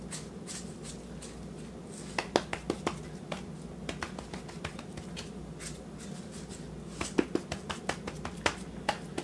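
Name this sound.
spice shaker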